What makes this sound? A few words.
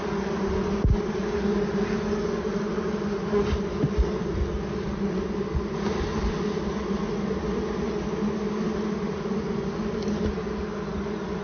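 honey bees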